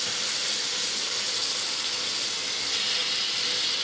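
Sliced onions, green chillies and freshly added tomatoes frying in hot oil in a pot, a steady sizzling hiss.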